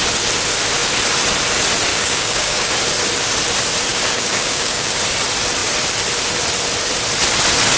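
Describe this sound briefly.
Beef steaks sizzling in a hot grill pan with butter and garlic: a steady frying hiss, swelling louder briefly a few times, with a faint steady hum underneath.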